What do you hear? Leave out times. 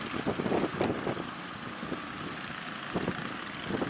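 Steady wash of breaking surf with wind gusting on the microphone.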